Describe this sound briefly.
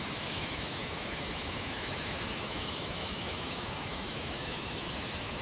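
Pressure-washer lance spraying a high-pressure water jet against a boat's hull, a steady loud hiss that does not let up, stripping flaking paint from the bottom.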